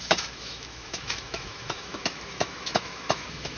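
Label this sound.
knife chopping wood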